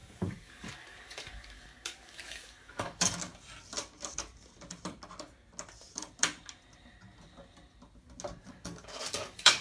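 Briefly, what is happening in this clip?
Handling knocks and clicks: an LED flood light's metal body is set down and shifted on a wooden table, and a steel tape measure is pulled out and laid across it.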